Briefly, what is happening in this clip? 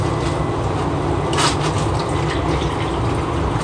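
Clothes being hand-washed in a basin: a wet cotton garment rubbed and squeezed in water.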